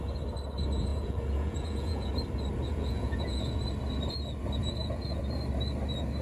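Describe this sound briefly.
Caterpillar D3K crawler dozer running over loose dirt. Its diesel engine gives a steady low drone, and the steel tracks give off a high squeal that comes and goes.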